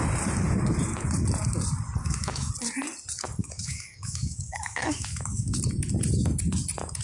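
Footsteps on a paved walkway, heard as a run of short clicks in the second half, over a low rumble of wind on the phone's microphone.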